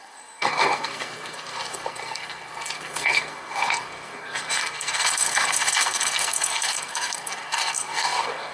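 Coarse grit stones poured from a soil scoop into an unglazed terracotta bonsai pot, clinking and rattling against the clay. A couple of sharp clinks come first, then a longer run of stones rattling into the pot about halfway through.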